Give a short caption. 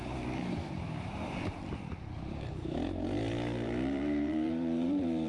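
Motocross bike engine heard from onboard, revving hard and dropping back over and over as the rider accelerates, shifts and rolls off around the track.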